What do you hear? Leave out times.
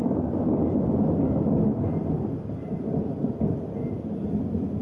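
A close lightning strike.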